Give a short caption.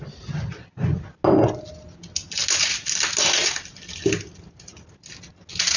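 Packaging rustling, crinkling and tearing in irregular bursts, broken by a few short dull knocks.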